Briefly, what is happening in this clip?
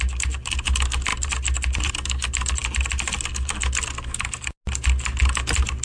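Rapid, dense clicking of typing on a computer keyboard.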